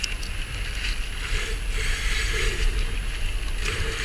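Rushing white water of a river rapid, a steady hiss that swells and eases slightly, over a low rumble.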